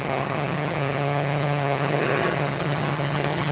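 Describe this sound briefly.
Die-sinking electric discharge machine (EDM) running: a steady electrical hum with a faint crackle, the electrode sparking in dielectric oil.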